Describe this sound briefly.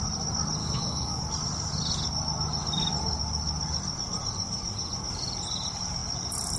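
Crickets trilling in one steady, high, finely pulsing note, over a low rumble.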